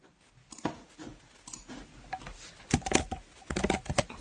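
Typing on a computer keyboard: a few scattered keystrokes, then quick runs of keys about three and four seconds in.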